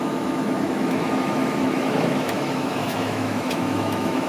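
Steady whirring hum of a running machine, with a few faint light clicks.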